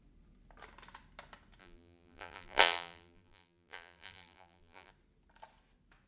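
Hard plastic parts of a Dyson Hair screw tool being handled, with light clicks and rattles. One sharp, loud click comes about two and a half seconds in as the neck assembly snaps into place, followed by a few lighter ticks.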